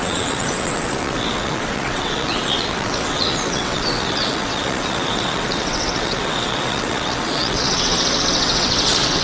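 Forest ambience: a steady soft hiss with small birds chirping in short repeated notes, and a buzzy, rapid trill about seven and a half seconds in.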